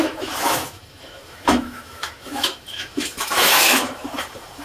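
Light handling noises: scattered clicks and knocks and a short rustle as parts are handled at a steel CNC table. Shortly before the end a steady hiss with a faint hum starts abruptly.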